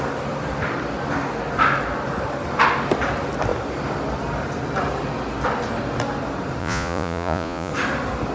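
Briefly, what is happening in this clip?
Indistinct background voices over a steady room hum, with a few scattered sharp clicks and knocks.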